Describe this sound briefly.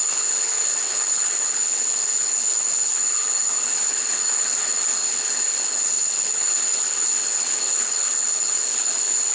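CNC mill spindle running at high speed with a small end mill cutting a selector-lever blank: a loud, steady, high-pitched whine over cutting noise.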